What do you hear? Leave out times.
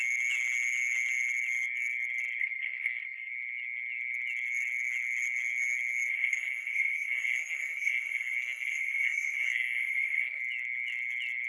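Continuous high-pitched trill of a mole cricket, the night sound popularly called the 'earthworm sound' in Indonesia.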